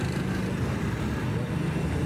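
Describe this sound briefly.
Busy street ambience: motorbike and car traffic running steadily, with people's voices mixed in.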